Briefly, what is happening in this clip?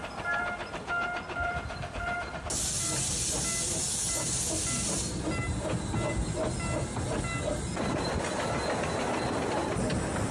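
British-built 15-inch narrow-gauge steam locomotive and its carriages running, heard from on board: steady hiss of steam and wheels clicking over the rail joints.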